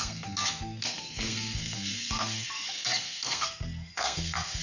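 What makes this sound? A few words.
frying food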